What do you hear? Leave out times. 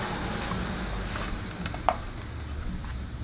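Hands working a rubber strip into the channel of an aluminium roof bar lying on cardboard: a few light clicks and rustles over a steady low rumble.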